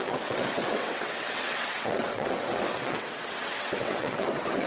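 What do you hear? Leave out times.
Aerial firework shells bursting in a dense, unbroken barrage of overlapping bangs and crackles.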